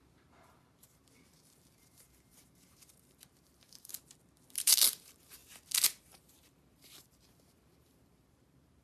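Hook-and-loop fastener on a wig's headband strap being pulled apart: two short, loud tearing rips about four and a half and five and a half seconds in, with softer fabric handling noises around them.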